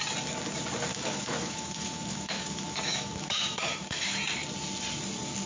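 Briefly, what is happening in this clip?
Fried rice sizzling in a stainless-steel frying pan while a metal spoon stirs and scrapes it, with frequent clicks of the spoon against the pan over a steady hiss.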